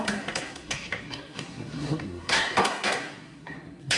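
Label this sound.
metal carriage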